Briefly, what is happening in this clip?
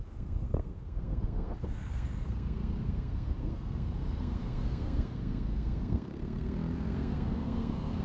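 Motorcycle engine running under way with wind buffeting the camera microphone, amid passing road traffic.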